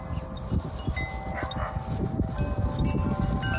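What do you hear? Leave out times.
Wind chimes ringing irregularly, with many short overlapping tones at different pitches, over a steady low rumble.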